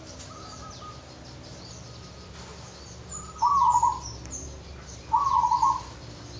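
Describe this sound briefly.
Zebra dove (perkutut) cooing.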